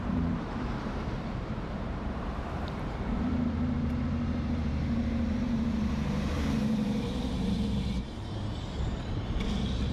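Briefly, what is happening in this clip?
Traffic passing close on a city street.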